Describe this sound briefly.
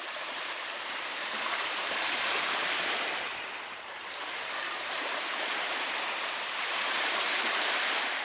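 Small Baltic Sea waves breaking on a sandy beach.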